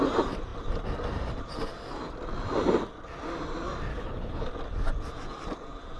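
Talaria Sting R MX4 electric dirt bike climbing a rocky trail: tyres grinding and scraping over rock and gravel with irregular knocks, over a low rumble of wind on the microphone.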